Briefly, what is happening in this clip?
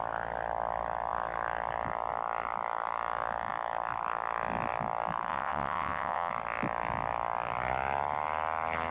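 Cessna 172RG Cutlass's four-cylinder Lycoming engine and propeller running.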